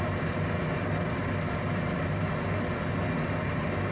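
A steady, constant mechanical hum with a strong low drone, like a running fan or motor.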